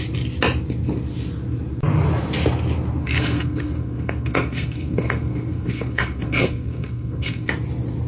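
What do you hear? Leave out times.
Light clinks and taps of tiny glass and metal bowls being handled, with soft crackling and scraping as fingers mix grated cassava and chopped onion.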